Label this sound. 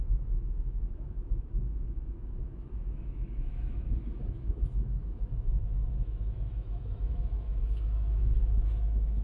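car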